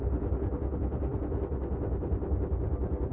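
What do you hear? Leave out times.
Heavily distorted, digitally processed audio.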